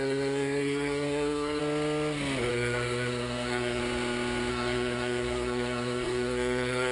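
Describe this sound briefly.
Puch MS50 moped's fan-cooled two-stroke single with a 70 cc cylinder, heard onboard while riding: the engine note falls as it slows.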